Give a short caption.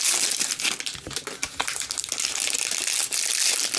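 Foil wrappers of 2018-19 Donruss basketball trading card packs crinkling and tearing as the packs are ripped open by hand one after another.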